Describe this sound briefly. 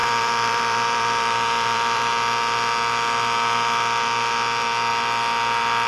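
Planer-molder running and cutting as a board feeds through it, a loud steady machine whine with several held tones.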